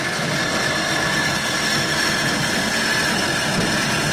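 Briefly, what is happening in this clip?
Power tool cutting through metal, running steadily under load with a high whine over a harsh grinding noise.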